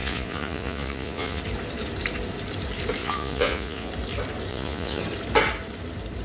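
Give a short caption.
Steady sizzling and bubbling of food cooking in steel pans on a hob, as fish and prawns are stirred in one pan with a wooden spoon; a few sharp clinks of utensils on the pans.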